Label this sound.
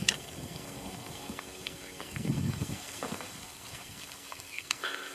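ambience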